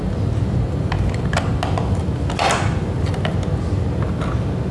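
Small plastic clicks and taps as the parts of a coffee machine's milk-frothing unit and its locking lever are handled, with one sharper click about halfway through.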